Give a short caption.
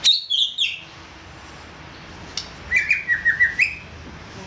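White-rumped shama (murai batu) singing.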